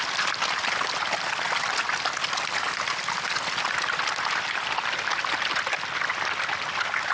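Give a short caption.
A dense crowd of hybrid magur catfish thrashing and splashing in shallow water as they feed on pellets: a continuous patter of many small splashes and wet slaps.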